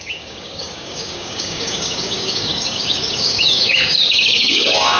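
Birds chirping over a steady high-pitched insect drone, swelling up over the first second or so. About four seconds in a rapid trill joins, and near the end a rising tone sweeps upward.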